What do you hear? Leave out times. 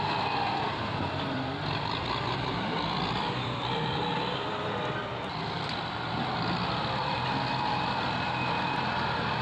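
Kubota farm tractors' diesel engines working hard under load as a front dozer blade shoves through brush and small trees.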